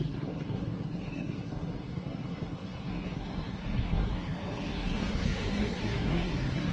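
A motor vehicle running, a steady low rumble with road and wind noise, with a few short high beeps in the middle.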